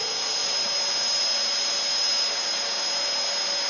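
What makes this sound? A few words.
vacuum cleaner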